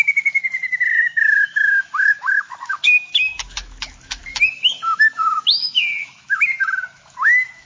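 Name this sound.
songbird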